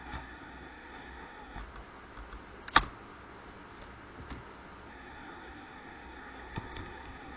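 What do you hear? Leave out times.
Typing on a computer keyboard: a few scattered keystrokes.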